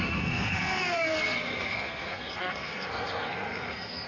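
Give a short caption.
Electric motor and propeller of a HobbyKing AT6 Texan FunFighter RC plane on a 4S pack whining overhead.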